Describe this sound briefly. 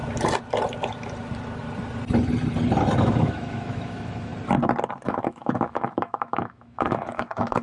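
A car's engine idles.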